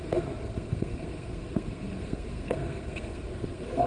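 Touchtennis rally: short rackets striking a foam ball in a series of sharp hits, about four in all, the loudest two roughly two and a half seconds apart.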